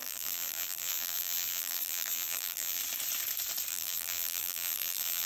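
Thick-cut bacon wrapped around stuffed jalapeños sizzling steadily on a hot Blackstone flat-top griddle, with a fine crackle of spattering fat.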